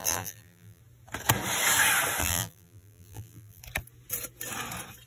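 Handling noise from a ceramic Santa planter holding an artificial Christmas pick: the plastic greenery rustles, with a longer rustle about a second in, among scattered light knocks and clicks.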